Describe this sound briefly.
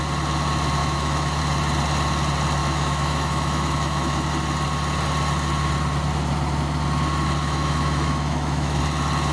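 Vermeer 630 stump grinder's air-cooled engine running steadily, with a thin steady whine over it.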